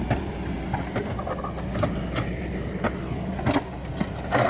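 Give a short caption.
Yanmar SV100 excavator's diesel engine running steadily under hydraulic load while its grapple grabs large field stones.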